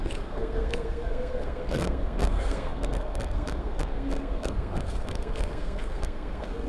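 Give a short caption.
Fingers mixing rice and curry on a steel plate and mouth chewing, heard as scattered soft clicks and smacks over a steady low rumble.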